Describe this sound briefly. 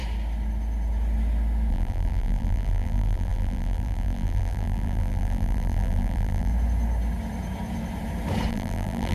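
City bus engine and road noise heard from the driver's cab while under way.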